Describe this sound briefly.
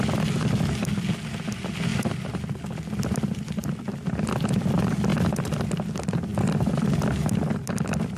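Steady wind and road noise on a bicycle-mounted camera's microphone while riding, a low rumble with a dense crackle of small clicks and rattles throughout.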